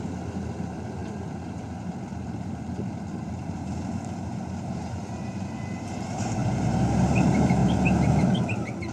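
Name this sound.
motor grader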